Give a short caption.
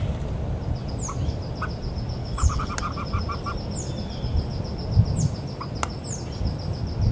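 Wood duck ducklings peeping inside the nest box.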